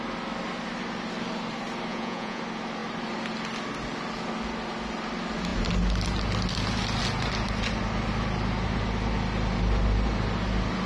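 Clear plastic wrapping crinkling as it is handled and pulled off a bench-top analyzer, with sharp crackles. A low rumble comes in about halfway through.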